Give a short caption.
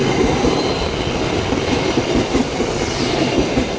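Passenger train coaches rolling past close by, a steady rumble with their wheels clacking on the rails.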